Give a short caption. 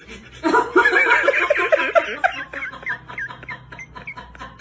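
A person laughing hard in quick, rapid pulses that trail off into breathy giggles.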